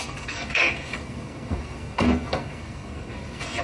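Toiletries being handled at a bathroom cabinet: a short sharp sound about a second in, a louder knock just after two seconds, then a few faint clicks.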